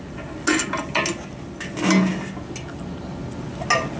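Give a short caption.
Small metal parts clinking and clicking as a washer and nut are fitted onto a threaded steel U-bolt on a metal pole bracket. Scattered single clicks.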